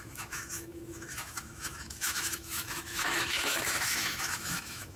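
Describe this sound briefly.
Sheets of scrapbook paper rustling and swishing as they are turned over and slid by hand, as a run of separate, uneven rustles.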